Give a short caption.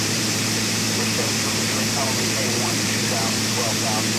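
Steady drone of a private aircraft's engine and propeller heard inside the cockpit, loud and unchanging, with a constant hiss of cabin and air noise.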